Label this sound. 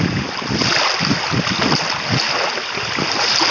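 waves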